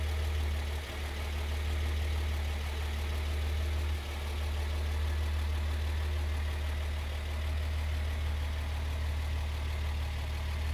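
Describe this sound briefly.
1937 Hudson Terraplane pickup engine idling steadily.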